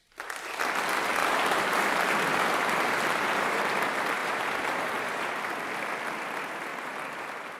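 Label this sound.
audience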